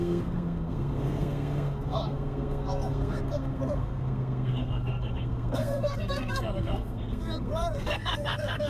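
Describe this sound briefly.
Tuned VW Golf Mk4 1.9 TDI diesel engine accelerating hard through the gears. Its note climbs in each gear and drops back at every shift.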